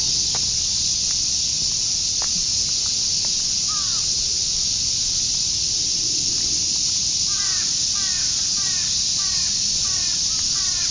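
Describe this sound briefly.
Steady hiss of falling rain, with a bird calling.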